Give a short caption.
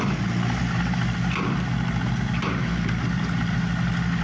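Diesel engine of earthmoving machinery running steadily.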